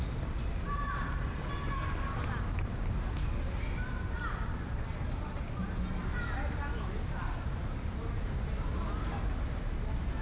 Children, Traffic Sound
Please turn up the volume a little
Binaural recordings, Sony PCM D100 + Soundman OKM II
Taipei City, Taiwan, 28 February 2014, ~19:00